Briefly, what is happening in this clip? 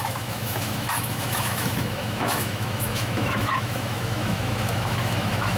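A steady low mechanical hum, with scattered light knocks and clicks as a knife and a fish fillet are handled on a plastic cutting board.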